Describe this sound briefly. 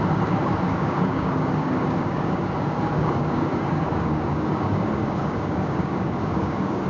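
Ride noise inside a Frankfurt VGF Pt-type tram car under way: a steady rumble of wheels on the rails.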